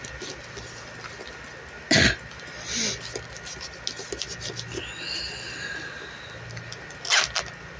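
A person coughing twice, one short cough about one and a half seconds in and another about five seconds later, with faint clicks in between.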